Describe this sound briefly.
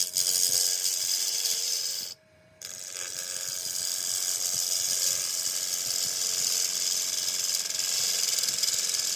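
Wood lathe spinning a large ash table-leg blank while a spindle gouge cuts the shoulder from square to round, a steady hum under rough cutting noise.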